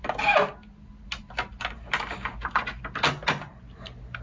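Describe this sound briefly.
Hard plastic clicks and rattles from a wall-mounted portable emergency flashlight being handled in its plastic holder.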